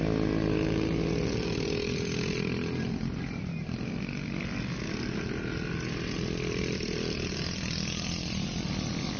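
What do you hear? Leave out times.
Scooter and small motorcycle engines racing on a dirt track, revving up and easing off again and again, so the pitch keeps rising and falling.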